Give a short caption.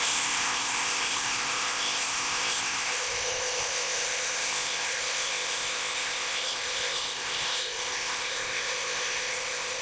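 Angle grinder running steadily with a high whine, grinding water buffalo horn against its abrasive disc with a rasping hiss.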